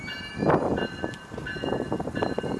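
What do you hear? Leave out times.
Double-deck NJ Transit commuter train passing: wheels clacking over the rail joints over a running rumble. A high tone sounds in short, repeated spells.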